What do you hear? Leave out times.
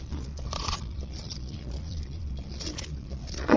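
Sulcata tortoises biting and chewing chopped grass and green stems.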